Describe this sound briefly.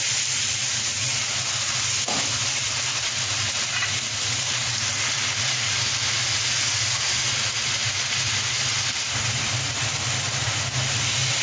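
Pumpkin and long beans sizzling steadily as they are stir-fried in a wok, with a wooden spatula now and then scraping and tossing them against the pan.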